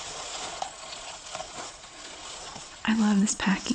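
Crinkling and rustling of metallic shred filler and a cellophane wrapper being handled in a cardboard mailing box. Near the end a woman's voice comes in, louder than the rustling.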